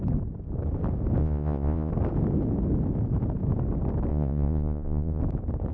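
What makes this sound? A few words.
wind noise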